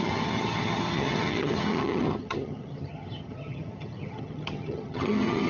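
Cordless drill motor whining steadily as it bores into a PVC pipe, then winding down to a stop about two seconds in. After a quieter pause with two sharp clicks, it starts up again near the end.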